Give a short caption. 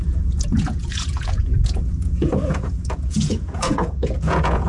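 Sea water splashing and dripping around a small boat as a line of shell octopus traps is hauled in, with many irregular knocks and splashes over a steady low rumble.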